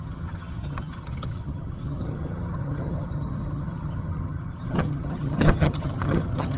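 Steady low rumble of road traffic on a nearby bridge. From about four and a half seconds in come sharp scrapes and knocks as a plastic kayak is pushed off the gravel shore with a paddle.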